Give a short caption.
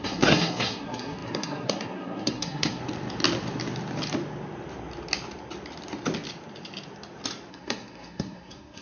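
Packing tape on a cardboard shipping box being slit with a utility knife and the flaps pulled open.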